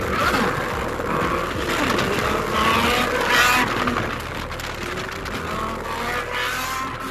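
Sport motorcycle engines revving and accelerating over wind rush, the engine pitch rising and falling several times and loudest about three and a half seconds in.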